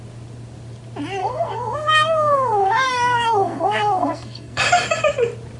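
Young black kitten meowing: a long, wavering cry that rises and falls in pitch several times, starting about a second in, then a shorter, hoarser meow that falls away near the end.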